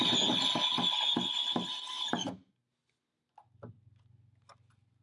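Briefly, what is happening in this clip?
Cordless Hitachi drill-driver driving TAPCON concrete screws through a fan mounting plate into concrete block.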